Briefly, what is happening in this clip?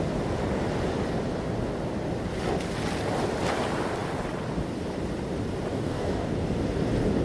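Steady rushing noise that swells and eases slowly.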